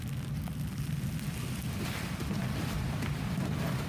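A steady low room hum under faint rustling, with a few light ticks or knocks.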